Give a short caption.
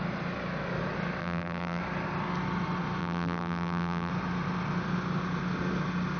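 Pressure washer running a rotary flat surface cleaner over wet concrete: a steady, even drone with a constant hiss of water spraying from the spinning bar under the cleaner's hood.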